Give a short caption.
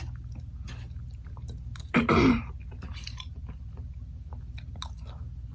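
Close-up chewing of a meal of baked chicken and vegetables, with many soft clicks of a plastic fork picking food off the plate.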